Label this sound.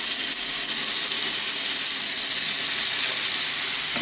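water tap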